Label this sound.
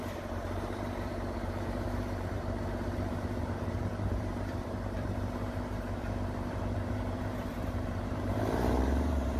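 combine engine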